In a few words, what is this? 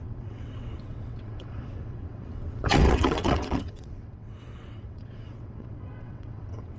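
sledgehammer impact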